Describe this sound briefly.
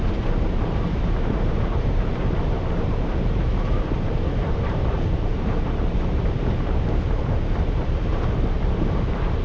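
Steady road and wind noise inside a vehicle cabin at motorway speed: an even, unbroken low rumble with a hiss on top. There are a few faint, brief high ticks.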